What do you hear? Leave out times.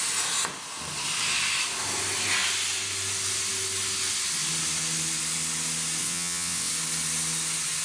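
CNC plasma cutting torch hissing steadily as its arc cuts steel plate, with a low hum underneath.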